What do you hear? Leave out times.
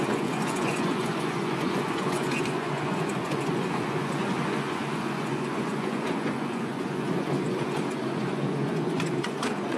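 Miniature ride-on railway train running along its track: a steady rumble of the wheels and locomotive.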